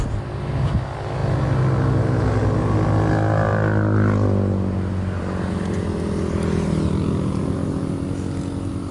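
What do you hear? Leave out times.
A road vehicle drives past on the adjacent road.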